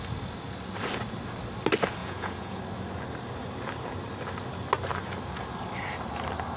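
A baseball pitch smacking into a catcher's leather mitt about one and a half seconds in, followed by a second sharp leather pop about three seconds later as the ball is caught again. Steady outdoor hiss underneath.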